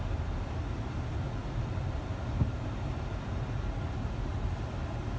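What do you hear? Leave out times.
Steady low road-and-engine rumble of a vehicle being driven, heard from inside the cab.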